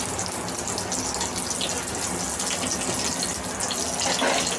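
Whole spices sizzling steadily in hot ghee and oil, with a brief louder patch about four seconds in.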